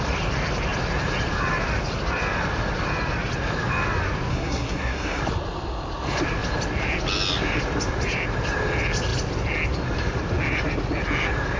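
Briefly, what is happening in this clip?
A huge flock of starlings pouring out of its reedbed roost: a steady low rush of wings with many short bird calls over it.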